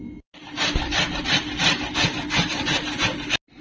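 A raw beetroot being grated on a hand grater: a run of rhythmic rasping strokes, about four a second, that starts about half a second in and stops abruptly near the end.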